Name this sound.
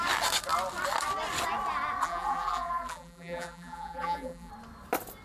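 children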